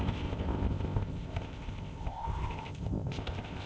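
Wind buffeting the camera microphone over the rumble of mountain bike tyres rolling fast down a dirt trail. A short, fainter "woo" shout rises and falls about two and a half seconds in.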